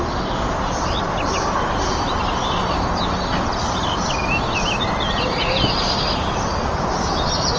Egenolfstraße, Limburg an der Lahn, Deutschland - Sonntagmorgenstimmung
Landkreis Limburg-Weilburg, Hessen, Deutschland, 15 May 2022